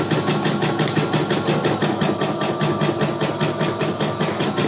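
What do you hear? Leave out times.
CNY E900 computerised embroidery machine stitching at a rapid, steady needle rhythm.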